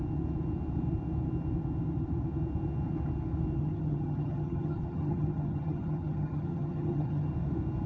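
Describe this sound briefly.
Boeing 737 cabin noise in flight: the steady drone of the jet engines and the airflow past the fuselage, a low rumble with faint steady tones above it.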